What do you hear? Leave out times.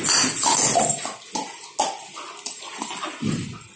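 Black Labrador playing with a plastic toy: irregular scuffling and sharp knocks of the toy and paws on a tiled floor, with short dog sounds in between.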